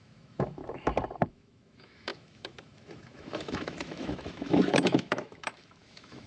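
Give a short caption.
Handling noises in a kayak.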